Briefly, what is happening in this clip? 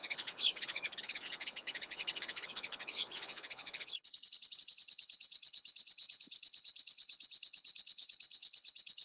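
Birdsong: many birds chirping and calling together.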